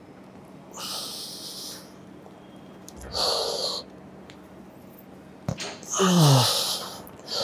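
A man's forceful exhales through the mouth, one with each pull of a heavy T-bar row, about two seconds apart. One, about two thirds in, turns into a strained grunt that falls in pitch. A single sharp click comes just before it.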